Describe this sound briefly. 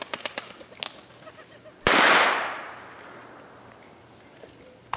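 A bird flushing from cover with a rapid flurry of wingbeats.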